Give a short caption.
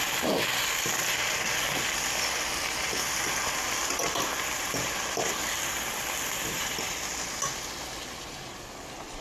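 Lion's mane mushroom crumble with black beans, onions and peppers sizzling in a stainless steel skillet, with a fork scraping and clinking against the pan several times.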